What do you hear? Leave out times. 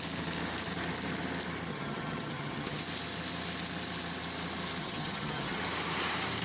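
Diesel engine of heavy equipment running steadily while working.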